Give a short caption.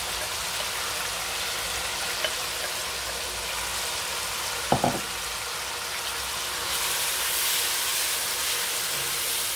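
Chopped onions sizzling in hot oil in a metal pot, stirred now and then with a wooden spoon.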